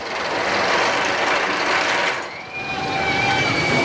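Steel Vengeance roller coaster train rushing along its track: a loud, sustained roar that eases briefly about halfway through and then builds again. In the second half, a steady high-pitched tone rides over it and slides down at the end.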